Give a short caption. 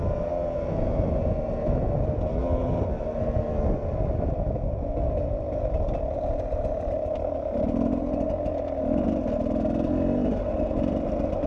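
Sherco 300 SE-R two-stroke enduro motorcycle engine running under way, its revs repeatedly climbing and dropping as the rider throttles and changes gear.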